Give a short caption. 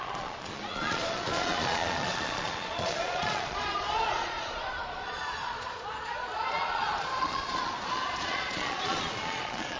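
Voices calling out throughout in a large hall, mixed with repeated thuds of taekwondo kicks landing on body protectors and feet striking the mat.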